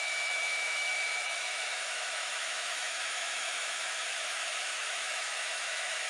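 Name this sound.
hot-air blower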